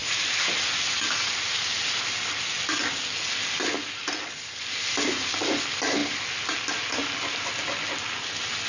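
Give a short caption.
Pork belly, garlic and raw pork sizzling in hot oil in an electric pan, under a steady hiss. A metal spatula stirs the meat, scraping and clacking against the pan at irregular moments.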